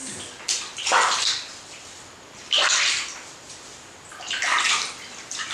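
Bathwater splashing in a bathtub as a baby is washed by hand, in four separate bursts with short quiet gaps between.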